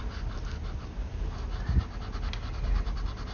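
Pastel sticks scratching across easel paper in quick, even back-and-forth coloring strokes, with a soft knock about two seconds in.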